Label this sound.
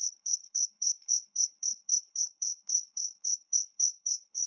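cricket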